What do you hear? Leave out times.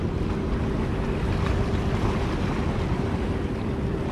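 Wind rumbling on the microphone over the wash of harbour water, with a faint steady hum underneath.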